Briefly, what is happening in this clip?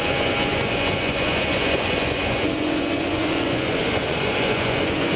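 BMW M3's engine heard from inside the cabin at hard throttle on a track lap. Its pitch climbs through the revs and drops back at each gear change, again and again.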